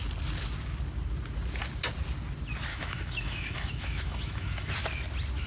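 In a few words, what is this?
outdoor ambience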